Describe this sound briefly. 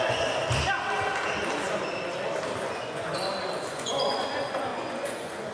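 Table tennis balls clicking off bats and tables, in quick irregular strings of short, high clicks from several tables. Voices murmur and echo in a large hall behind them.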